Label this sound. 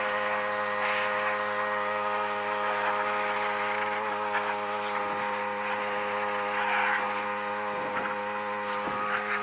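pressure washer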